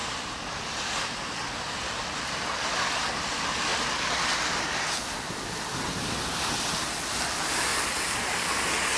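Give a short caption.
Wind buffeting the microphone over water rushing and splashing along the hull of a boat under way, swelling in gusts.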